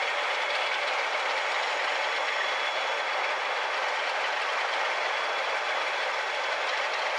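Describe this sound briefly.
Class 37-hauled passenger train, driving brake trailer leading, approaching along the line: a steady rolling rumble of wheels on rails.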